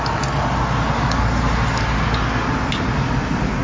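A lighter's flame held to the tip of a sparkler that has not yet caught: a steady rushing hiss over a low rumble, with a few faint clicks.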